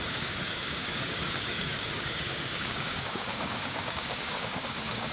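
Potato fries deep-frying in a pan of hot oil, a steady sizzle.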